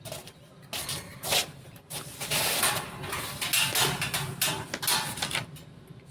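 Footsteps, clothing and paper rustling, and a few sharp knocks as two people sit down on a perforated steel bench and settle in.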